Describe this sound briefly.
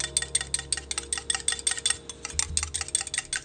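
Egg being beaten in a small ceramic ramekin with a tiny utensil.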